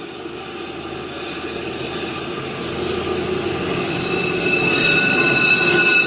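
Narrow-gauge ZDM-3 diesel locomotive hauling its coaches round a curve, approaching and passing close, its engine growing steadily louder. From about halfway in, a steady high wheel squeal comes from the wheels grinding on the curved track.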